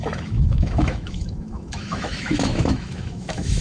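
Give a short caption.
Water sloshing and trickling against a small boat's hull, over an uneven low rumble.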